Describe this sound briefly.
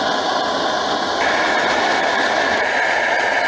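Pressurised liquid-fuel camp stove burner running steadily.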